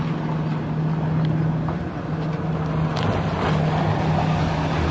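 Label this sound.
motor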